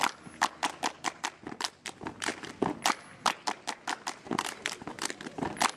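A group of scouts doing body percussion in unison: sharp hand claps in a quick, uneven rhythm, several per second.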